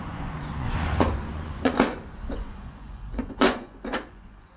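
Small metal parts clinking and knocking as a washer and mower deck spindle hardware are handled and fitted: a rustling hiss at first, then about eight sharp clinks over the last four seconds.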